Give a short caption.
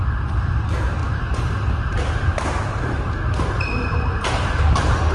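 Badminton play in a hall.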